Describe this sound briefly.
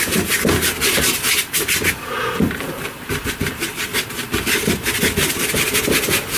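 A flat brush scrubbing oil paint onto a 3 mm MDF board in quick, irregular, scratchy strokes.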